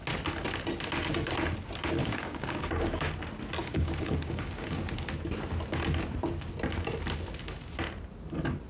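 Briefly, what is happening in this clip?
Hands squeezing and crumbling reformed gym chalk, blue-dyed blocks and white snowflake-shaped pieces, in a dense run of dry crunches and crackles with a few short pauses.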